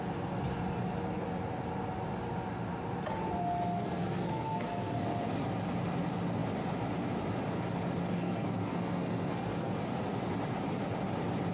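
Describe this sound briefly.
MTR M-Train metro train running, with a steady loud rumble and hum.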